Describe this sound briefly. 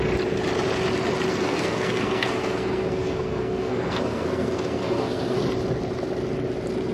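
Sportfishing boat under way: its engines drone at a constant pitch over a steady rushing noise.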